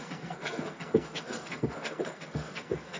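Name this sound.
footsteps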